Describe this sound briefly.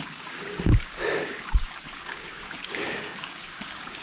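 A climber breathing hard in a steady rhythm while scrambling up steep bare rock, over a faint hiss, with a few soft knocks and scuffs.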